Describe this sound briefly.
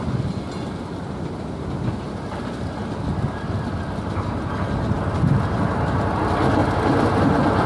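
Miniature railroad train: its horn gives a short toot.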